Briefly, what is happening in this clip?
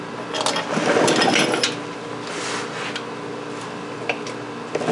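Hand work on a car's AC compressor mounting: metal parts rubbing and scraping as the compressor bolts are started by hand, in two short bouts.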